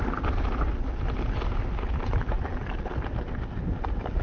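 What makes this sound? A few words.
mountain bike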